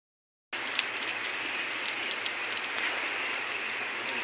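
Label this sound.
rain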